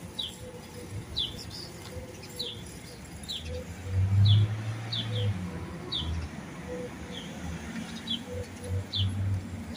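A small bird chirping over and over, short high falling chirps roughly every half second. A low rumble swells about three and a half seconds in and is the loudest part.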